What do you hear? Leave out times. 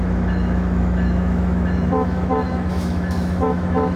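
GO Transit diesel locomotive running with a steady low drone.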